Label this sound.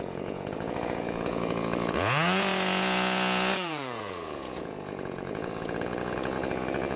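chainsaw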